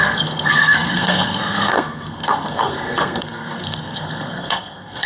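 An earthenware pot knocked and scraped against a steel plate as dry-roasted chilli and coriander powder is tipped out of it, with several sharp knocks, the loudest about two seconds in. Short bird calls sound in the background in the first couple of seconds.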